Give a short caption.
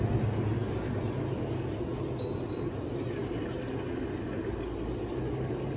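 Large-scale model freight cars rolling past close by on garden-railway track.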